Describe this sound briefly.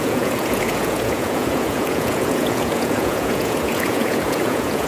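Fast-flowing river rushing over rocks: a steady, even water noise with small splashes scattered throughout.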